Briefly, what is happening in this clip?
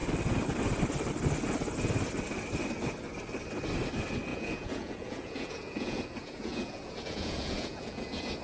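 UH-60 Black Hawk helicopter running on the ground with its rotor turning: a steady turbine whine over rotor noise.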